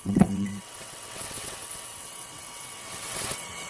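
Electrical buzz and hum of a neon sign switching on: a short buzzing flicker about half a second in, then a steady hum with hiss.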